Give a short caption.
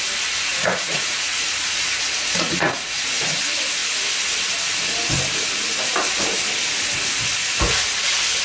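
Pork pieces sizzling in sunflower oil in a frying pan, a steady hiss.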